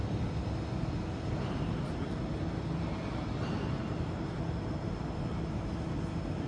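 Dörries vertical turret lathe running: a steady low machine hum and noise with a faint high-pitched whine.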